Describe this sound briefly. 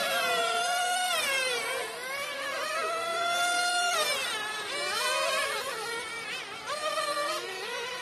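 1/10-scale radio-controlled touring cars running laps, a high buzzing whine that climbs in pitch as they speed up and drops as they slow for the turns.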